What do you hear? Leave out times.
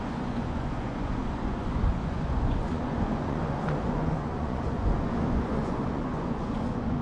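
City street traffic.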